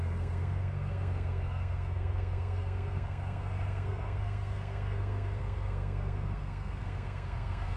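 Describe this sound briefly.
Tourist boat's engine running steadily under way, a steady low hum, with the rushing wash of the churning wake behind the stern.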